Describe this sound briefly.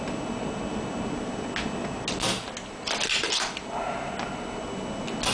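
Desoldering tools working on a circuit board.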